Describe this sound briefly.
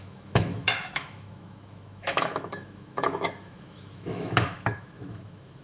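Kitchenware being handled: ceramic bowls, a glass jar and a wooden cutting board give irregular clinks and knocks.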